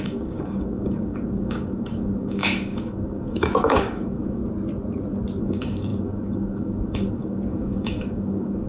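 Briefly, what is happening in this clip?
Snow crab leg shells cracking and being snipped with kitchen shears.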